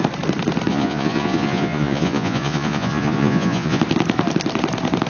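Paintball markers firing in rapid, overlapping volleys of pops across the field.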